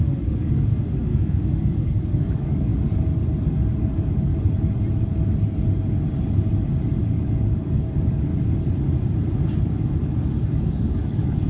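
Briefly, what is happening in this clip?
Cabin noise of a Boeing 777-300ER climbing after take-off: the steady roar of its GE90-115B turbofan engines and the airflow, with a thin steady whine held above it.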